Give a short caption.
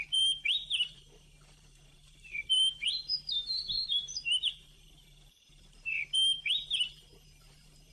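Oriental magpie-robin (kacer) singing.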